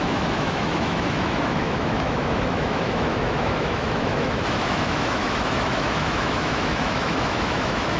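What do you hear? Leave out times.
Mountain creek of white water rushing over boulders: a steady, full rush of flowing water.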